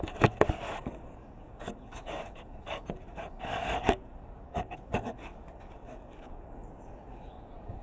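Wooden timber rafter being handled and set on the roof frame: a run of short knocks and scrapes of wood on wood, the loudest about half a second in, dying away after about five seconds.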